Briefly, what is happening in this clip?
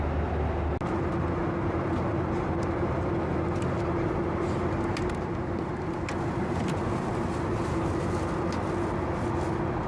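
Steady drone of a Boeing 737-800's cabin at cruise: engine and airflow noise with a constant low tone, heard from a window seat.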